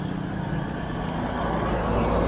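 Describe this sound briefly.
A motor vehicle's engine running steadily.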